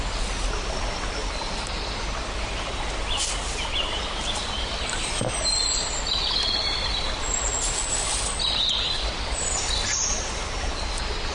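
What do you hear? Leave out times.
Birds chirping in short, scattered bursts over a steady background hiss.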